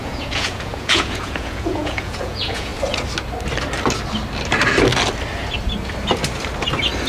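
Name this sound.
chicken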